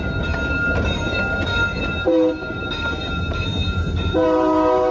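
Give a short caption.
DGNO diesel locomotives led by an EMD SD40-2 pass close by with a heavy low engine rumble, sounding the air horn for a grade crossing.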